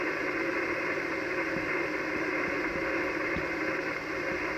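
Steady static hiss of the 80-metre band coming through an Icom HF transceiver's speaker in voice (SSB) mode, band-limited to a narrow voice-width hiss. No station is transmitting: the receiver is passing band noise between stations.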